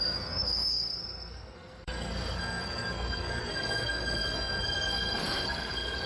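PATH subway train running alongside the platform, with a steady rumble and a high wheel squeal that rises in pitch. The squeal breaks off suddenly about a third of the way in. After that the running noise carries on with a steady high whine of several held tones.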